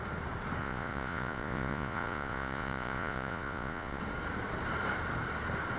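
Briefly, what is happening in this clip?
Motorised outrigger boat (bangka) under way: a steady engine drone under the rush of water along the hull and outriggers, with wind buffeting the microphone.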